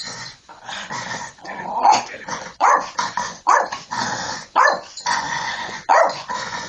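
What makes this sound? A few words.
dog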